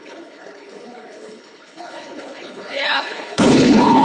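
Liquid nitrogen bottle bomb bursting inside a barrel of ping-pong balls: one sudden, very loud bang about three and a half seconds in, after low crowd chatter. Boiling nitrogen builds pressure in the sealed bottle until it bursts.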